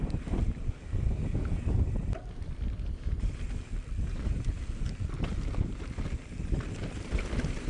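Wind buffeting the microphone as a Transition Smuggler 29er mountain bike rides fast on a dirt trail, over a steady rumble of tyres with many small knocks and rattles from the bike.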